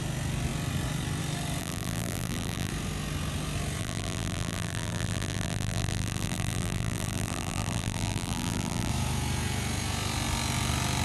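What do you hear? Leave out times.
Street traffic with a steady low engine hum that grows gradually louder over continuous road noise.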